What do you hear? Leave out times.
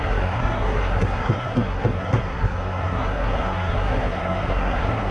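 Semi-truck diesel engine idling steadily.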